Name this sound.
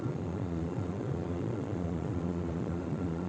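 airplane cabin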